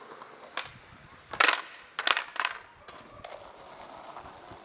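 Skateboard wheels rolling on concrete, then a sharp pop and a series of loud impacts about one and a half seconds in: the board clattering and the skater slamming onto the ground in a bail. A scraping slide follows as the board comes to rest.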